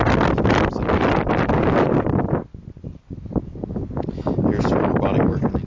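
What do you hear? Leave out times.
Wind buffeting a phone's microphone in uneven gusts.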